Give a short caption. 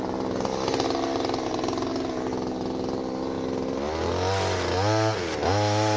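Small two-stroke pruning chainsaw running: it idles, is revved up and down several times.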